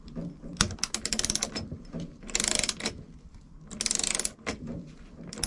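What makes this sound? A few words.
ratchet wrench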